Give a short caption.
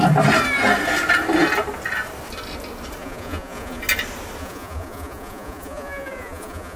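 An animal calling: a short pitched cry.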